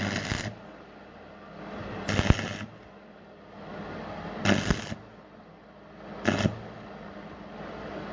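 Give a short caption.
A steady machine hum with a few clicks.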